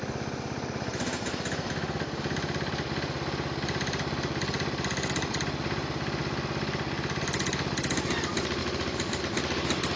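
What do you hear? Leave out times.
Craftsman garden tractor engine running steadily while its front-end loader digs dirt.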